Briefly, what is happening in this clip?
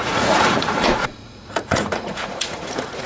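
A door being opened.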